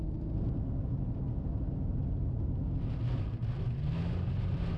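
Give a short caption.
Steady engine and tyre drone inside a truck's cabin on the road.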